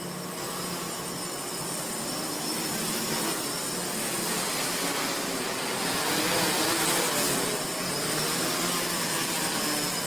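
A hexacopter's six electric motors and propellers whirring with a steady high whine, loudest as it passes close overhead about six to seven seconds in.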